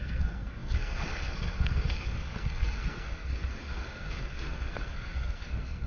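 Kitefoil board hissing and splashing through choppy water as it gets going, the water noise setting in about half a second in, over a steady low rumble of wind buffeting the microphone.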